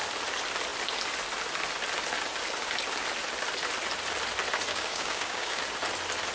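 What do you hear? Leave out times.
Steady rain falling, a dense even hiss with scattered faint drop ticks.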